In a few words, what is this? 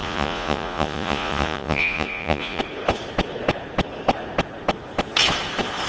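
whistle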